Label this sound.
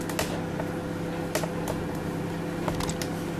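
objects handled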